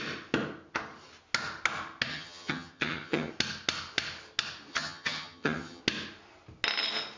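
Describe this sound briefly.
Hammer tapping a new PVC toilet flange down into the freshly cemented drain pipe to seat it.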